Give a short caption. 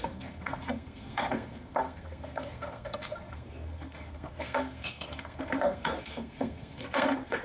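Metal fuel rail with its fuel injectors clinking and knocking as it is handled and pressed into the intake manifold's injector ports: irregular light clicks and clatters.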